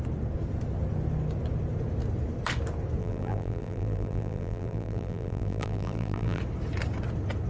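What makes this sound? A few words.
vinyl decal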